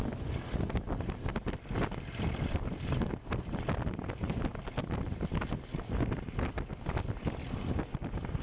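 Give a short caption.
Passenger train running along the track, heard from on board: a steady low rumble and rattle of the wheels on the rails, with wind noise on the microphone.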